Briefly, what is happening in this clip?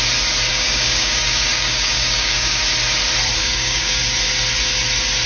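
Main spindle of a Tsugami BO325II CNC Swiss-type lathe running at 2500 RPM, a steady hiss with faint steady hums.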